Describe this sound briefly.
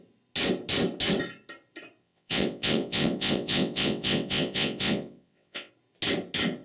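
A hammer striking a steel punch set against the old extension housing bushing in a Chrysler 46RE transmission's aluminum extension housing, collapsing the bushing and driving it out.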